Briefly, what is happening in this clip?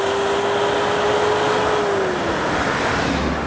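Road vehicle engines running and passing, swelling and fading several times.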